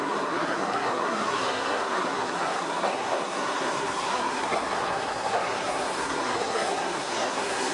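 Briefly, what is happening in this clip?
R68 subway train pulling into the station and slowing to a stop: a steady rumble of steel wheels on rail.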